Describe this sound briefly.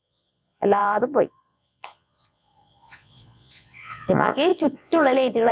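A woman talking, with crickets chirring steadily and faintly behind her voice.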